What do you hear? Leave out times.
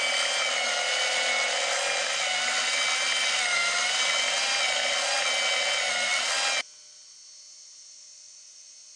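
Motorized BMW R90S boxer engine plastic model running, its small electric motor whirring as it drives the plastic crank, pistons and gears, the pitch wavering slightly.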